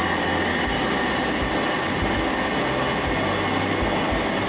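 White commercial planetary stand mixer running steadily, an even, continuous machine whir.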